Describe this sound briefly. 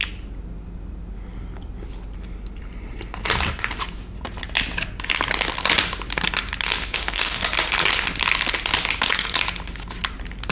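Close-miked mouth-closed chewing of a soft caramel and chocolate chew, with faint scattered wet clicks.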